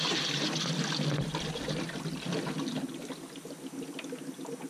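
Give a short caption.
Coolant pressure cap on a 6.7 Cummins diesel being loosened.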